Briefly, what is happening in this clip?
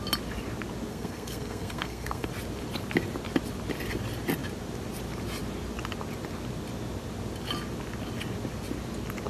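A cat eating soft chicken cat food from a stainless steel bowl: wet chewing and mouth smacks with many small scattered clicks.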